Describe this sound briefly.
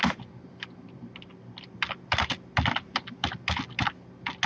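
Typing on a computer keyboard: irregular bursts of keystrokes with short pauses between them.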